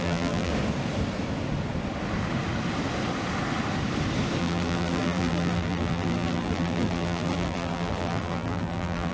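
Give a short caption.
Waves breaking and surging on a beach in a rough sea, the wash swelling and easing several times, with wind rushing over the microphone.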